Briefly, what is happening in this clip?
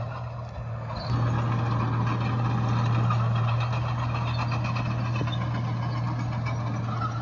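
Heavy earthmoving machinery's diesel engine running steadily.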